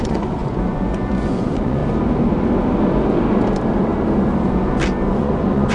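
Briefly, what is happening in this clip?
A car driving, with steady road and engine rumble heard from inside the cabin.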